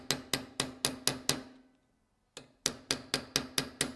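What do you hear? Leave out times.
A hammer drives a steel punch against the washer under the shaft nut of a 1958 VW split-case gearbox, flattening the washer so the nut can be tightened.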